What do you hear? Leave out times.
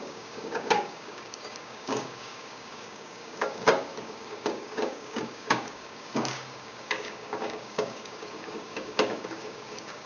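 Irregular light clicks and taps: small machine screws being lifted out of a sheet-metal equipment cover and set down on a wooden tabletop.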